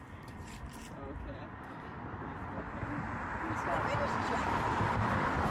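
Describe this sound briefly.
A passing vehicle.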